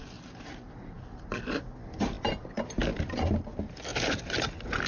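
Gloved hands rummaging through dumpster debris, with paper, plastic and cardboard rustling and scraping. Irregular light knocks and rustles start about one and a half seconds in.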